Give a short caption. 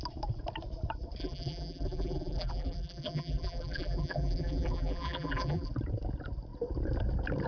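Underwater camera sound: water rushing and bubbling against the housing as a free diver swims, with many small clicks and knocks.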